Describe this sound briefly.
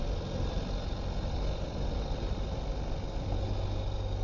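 Motorcycle engine running under way at road speed, its low note shifting a few times as the revs change, with steady wind rush on the microphone.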